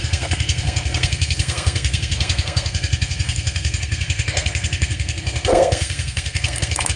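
An engine running steadily nearby, a fast, even low thudding of about ten beats a second. One short, loud sound cuts in about five and a half seconds in.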